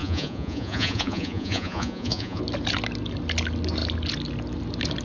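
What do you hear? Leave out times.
Hands squishing and turning raw chicken thighs in a wet marinade in a metal bowl: many small wet clicks and drips over a steady low hum.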